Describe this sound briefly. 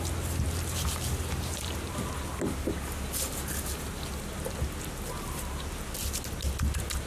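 Hands rubbing salt into the skin of a scored whole fish on a wooden chopping board, with light scratchy rubbing and patting.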